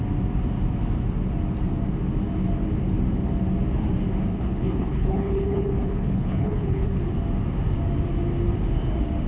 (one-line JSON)
{"title": "Oakland Harbor, CA, USA - Middle Harbor Shoreline Park", "date": "2016-01-13 16:15:00", "description": "Recorded with a pair of DPA 4060s and a Marantz PMD 661", "latitude": "37.80", "longitude": "-122.33", "altitude": "2", "timezone": "America/Los_Angeles"}